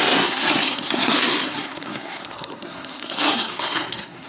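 Clear plastic bag crinkling and rustling as it is pulled off a full-size football helmet. It is loudest through the first second and a half, with another short rustle about three and a half seconds in.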